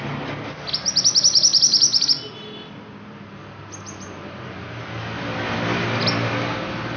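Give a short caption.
Male minivet singing.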